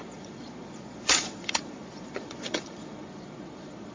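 A single shot from a CZ 75 P07 Duty CO2 airsoft pistol, a sharp crack about a second in, fired through a chronograph to measure the BB's speed. A fainter click follows about half a second later.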